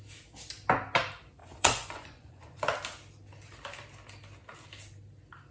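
Kitchenware being handled: a few sharp clinks and knocks, the loudest about one and a half seconds in, over a steady low hum.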